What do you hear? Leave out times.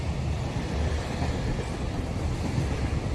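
Container freight train wagons running past close by.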